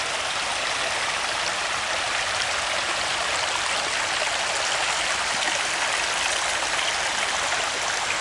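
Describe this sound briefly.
Shallow creek water running over flat bedrock in a riffle: a steady, even rush of flowing water with little low rumble.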